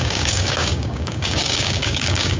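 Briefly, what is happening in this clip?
Plastic clicking and crinkling of a large Marvel Universe Masterworks Sentinel action figure being handled and posed, its parts knocking and rubbing.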